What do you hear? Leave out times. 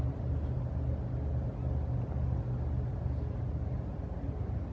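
Offshore crew-transfer catamaran's diesel engines running steadily under way, a constant low rumble with a hum.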